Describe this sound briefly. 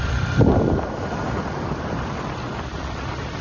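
Small motor scooter running steadily underway, heard from the seat of the moving bike, with wind buffeting the microphone.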